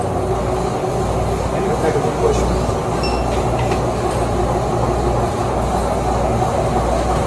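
Store ambience: a steady low hum with indistinct murmuring voices. About halfway through, a single short beep comes from a handheld barcode scanner at the checkout.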